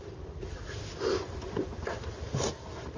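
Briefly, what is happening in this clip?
Handling noise: a few short clicks and rustles over a low room hum as the camera is picked up and moved.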